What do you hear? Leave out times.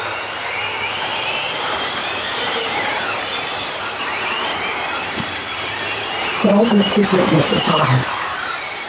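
A pack of 1/8-scale electric on-road GT RC cars racing, their electric motors and drivetrains making high-pitched whines that overlap and rise and fall in pitch as the cars accelerate and brake through the corners.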